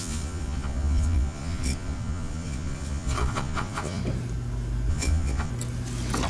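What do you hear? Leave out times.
Light clicks and taps from handling a disassembled Logitech G Pro Wireless mouse's plastic shell and circuit board with tweezers.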